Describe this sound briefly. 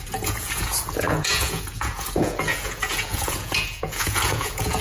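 Wooden spatula stirring raw goat-head pieces with onions and pepper in a stainless steel pressure cooker pot: irregular wet squelches, knocks and scrapes against the metal.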